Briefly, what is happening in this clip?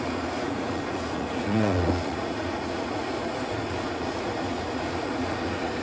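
Steady whirring machine noise, a motor running without pause.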